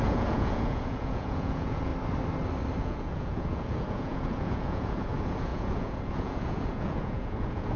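Steady wind rush and road noise from riding a BMW G310 GS single-cylinder motorcycle at highway speed, with the engine humming under the wind.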